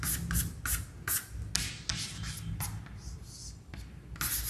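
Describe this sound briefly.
Chalk scratching on a chalkboard in shading strokes.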